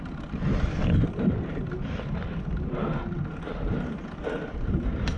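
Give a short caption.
Road bicycle rolling over rough, cracked asphalt: tyre noise with irregular rattles and knocks from the bike.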